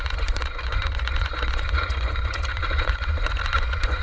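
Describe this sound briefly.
Steady low rumble of a six-dog racing cart rolling fast over a rough dirt forest trail, with wind on the microphone and scattered light clicks and rattles from the cart.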